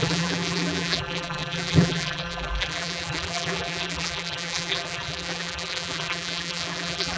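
Masala-coated fish sizzling in shallow oil in a flat pan: a steady frying hiss with small crackles, and one soft knock about one and a half seconds in.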